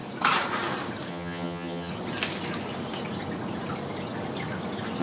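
Juvenile black arowana striking at the aquarium water surface: one sharp splash about half a second in, followed later by two much fainter small splashes.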